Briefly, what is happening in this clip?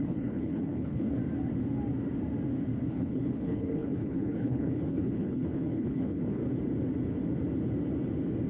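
Steady in-flight cabin noise of a Boeing 737-800 heard from a window seat: an even, unchanging rumble of engines and airflow.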